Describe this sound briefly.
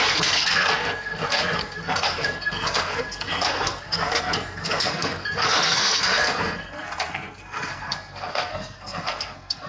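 New Holland small square baler baling rice straw, its plunger and pickup clattering in a steady, even rhythm over the towing tractor's running engine.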